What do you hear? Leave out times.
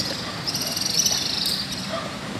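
Steady wash of river water.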